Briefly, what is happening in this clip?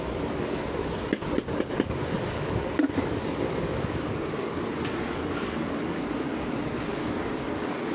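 Steady rushing hiss in a kitchen, with a few light clinks and taps of metal pot and utensils as drained rice is tipped and layered into a large aluminium cooking pot.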